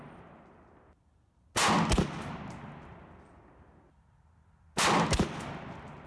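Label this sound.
gunshot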